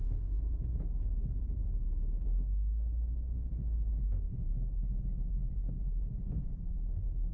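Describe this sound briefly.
Off-road 4x4 driving slowly along a rough dirt trail: a steady low engine and drivetrain rumble, with scattered knocks and rattles from the body and tyres over rocks.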